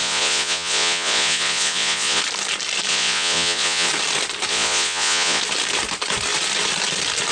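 Clear plastic wrapping around a large roll of lace crinkling steadily as the roll is handled and turned over.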